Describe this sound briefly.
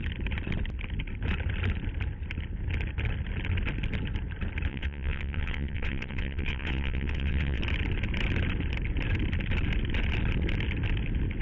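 Mountain bike riding over a rough gravel dirt track: tyres crunching over stones and the bike rattling with many sharp clicks, under a heavy wind rumble on the camera's microphone.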